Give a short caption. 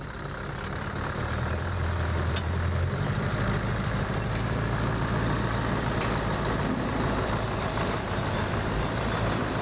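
Scania R500 timber truck's V8 diesel engine running as the truck rolls slowly closer.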